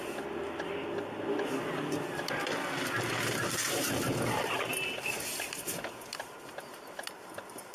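Wind and road noise from a moving vehicle on a rider's camera microphone, with a few scattered clicks and a louder rush of noise about three and a half seconds in, as a car crashes into a bus ahead.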